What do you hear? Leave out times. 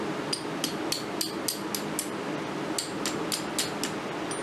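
Hand hammer striking a red-hot steel bar on a blacksmith's anvil.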